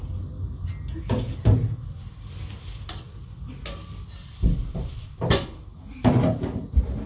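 Irregular hollow knocks and thumps of a plastic barrel fitted with a clamp heat lamp being handled and shifted, a pair about one and a half seconds in and a louder cluster after the middle.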